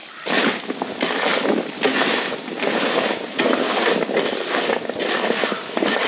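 Diced raw bottle gourd being tossed and mixed by hand in a large steel pan to coat it with roasted gram flour and spices. The pieces rattle and scrape against the metal in quick, busy strokes. There is a faint sprinkle of flour before the mixing starts about half a second in.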